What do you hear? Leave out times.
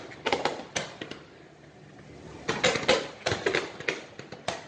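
Fireworks going off in rapid volleys of bangs and crackles.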